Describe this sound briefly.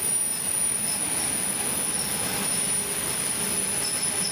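Suburban electric multiple unit rolling slowly past, with a steady rumble from its cars.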